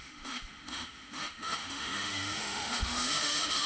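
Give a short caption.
Off-road racing motorcycle engine heard from on the bike, its pitch rising and falling over and over with throttle and gear changes.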